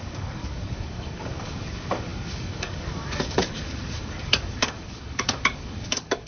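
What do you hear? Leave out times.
Hand tools working at an engine's camshaft seal bore while the old cam seal is removed.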